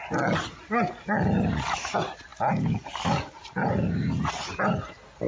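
Two English Mastiffs play-fighting, with a string of short, irregular growls and grunts, some a quick blip, some drawn out for about half a second.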